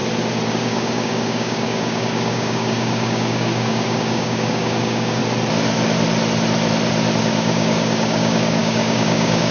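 Grain dryer running with a steady motor and fan hum made up of several low steady tones, as it dries barley seed. The sound grows a little louder about six seconds in.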